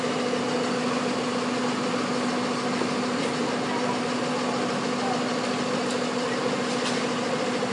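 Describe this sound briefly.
Fire engine with an aerial ladder, its engine idling with a steady, constant hum while it powers the extended ladder.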